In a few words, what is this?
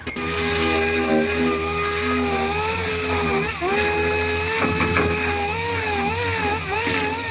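air grinder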